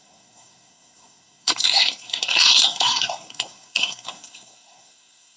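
Foil snack bag crinkling as it is handled, a run of crackling lasting about three seconds that starts about a second in.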